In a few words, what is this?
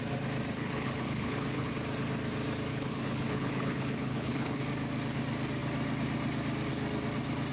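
air compressor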